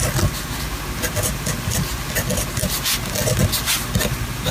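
Pen writing letters on a sheet of paper: faint, short scratching strokes, several a second at an uneven pace.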